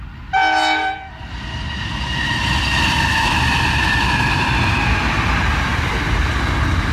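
Diesel freight locomotive sounds one short horn blast about half a second in, then passes close by hauling container wagons: engine drone and wheel rumble that build to a peak as the locomotive goes past, with a faint whine that slowly falls in pitch.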